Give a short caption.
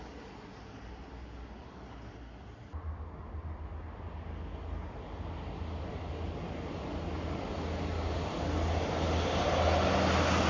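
Metrovagonmash diesel railcar passing close by: a steady low engine drone under rail and wheel noise.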